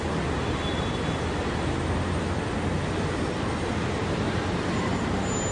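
Steady street traffic noise: an even hum and low rumble of road traffic.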